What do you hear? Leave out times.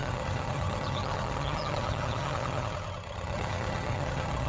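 Tractor engine idling steadily.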